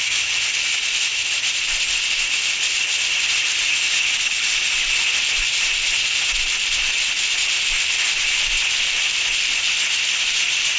Soundscapes > Indoors
Pressure cooker working Panela de pressão
domestic-sounds, paneladepressao, pressurecooker